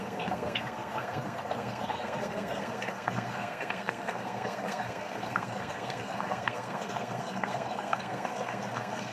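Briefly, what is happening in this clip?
Chicken pieces simmering in a thick red sauce of banana ketchup and oyster sauce in a pan. The sauce bubbles steadily, with many small pops.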